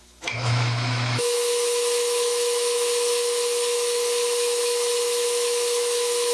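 Metal lathe switched on about half a second in, with a brief low hum as the chuck spins up, then running steadily with a steady whine over a hiss.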